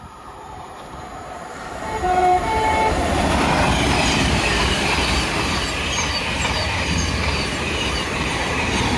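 A train sounds a short two-note horn, then passes at speed with a loud rushing rumble and regular clicks of wheels over rail joints. The noise peaks about three and a half seconds in and fades near the end.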